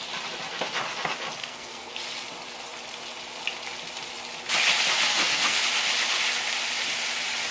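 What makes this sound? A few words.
frying pan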